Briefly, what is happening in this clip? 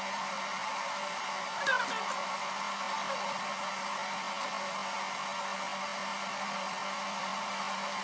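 Steady machine hiss with a low hum, like a small motor running.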